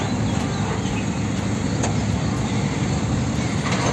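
Toy Pertamina tanker truck being rolled along the ground, its wheels making a steady rumbling scrape.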